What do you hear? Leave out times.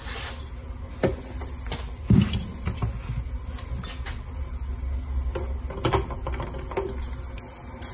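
Saucepan of water at a rolling boil with Jaguar V-12 thermostats in it, under scattered small metal clicks and clinks as needle-nose pliers fish in among the thermostats.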